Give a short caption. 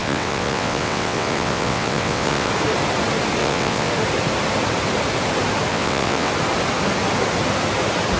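Rocky mountain stream rushing over stones.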